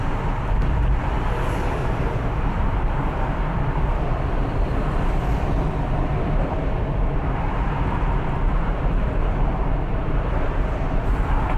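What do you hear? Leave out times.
Car driving at night with steady road noise: a low rumble from engine and tyres under an even hiss, with no sudden events.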